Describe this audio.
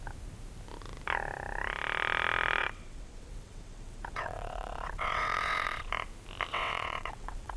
Pic-de-bure-lagopedes
Pic-de bure, France, high moutain, 2700m, birds, ptarmigan shouting, silence